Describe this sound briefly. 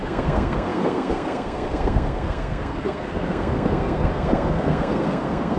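Small ocean waves sloshing and lapping close by, with wind on the microphone; the wash swells and eases gently.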